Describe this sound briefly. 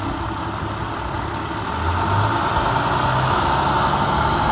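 A 2009 International WorkStar 7300's 7.6-litre MaxxForce diesel engine idling.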